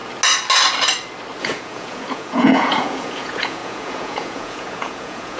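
Cutlery clinking against dishes: two sharp, ringing clinks about half a second in, a softer clatter near the middle, then a few small light knocks as tableware is handled.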